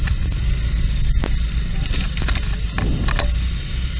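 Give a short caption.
Yamaha XMAX maxi scooter on the move in city traffic: a loud low rumble of engine and wind, with a couple of sharp clicks.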